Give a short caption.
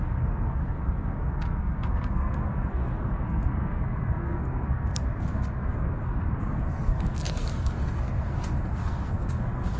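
Steady low rumble of outdoor background noise, with a few faint clicks scattered through it.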